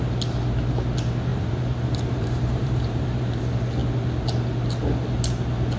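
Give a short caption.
A person chewing pizza up close.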